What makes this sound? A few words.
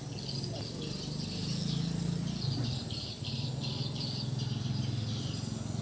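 bird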